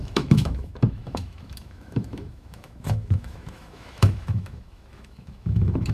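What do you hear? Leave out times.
Corrugated plastic waste hose being handled, bent and pushed against a wooden stud wall: irregular knocks, taps and scrapes.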